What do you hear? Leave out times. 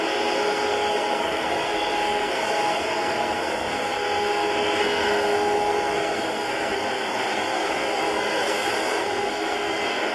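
Cat Lexion combine harvester cutting wheat: a steady whirring hiss of its engine and threshing machinery.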